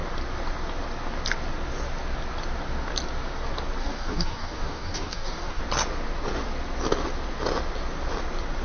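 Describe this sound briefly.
Close-miked chewing of a mouthful of pizza, with scattered sharp mouth clicks and smacks.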